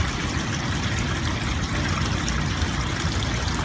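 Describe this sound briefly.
Steady trickle of water running into a garden koi pond, with an uneven low rumble underneath.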